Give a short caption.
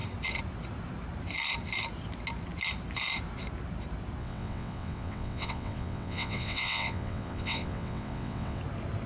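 A cat eating from a bowl: irregular short crunching clicks as it chews, some in quick clusters.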